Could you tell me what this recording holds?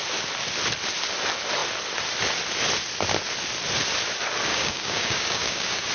Sound effects > Objects / House appliances
A recording of bubble wrap being ripped, squashed, squeezed and popped. Recorded using Zoom F3. Rode NTG4. Dual Mono.
bubble-wrap, handled, popped, ripped, rustling, squashed, squeezed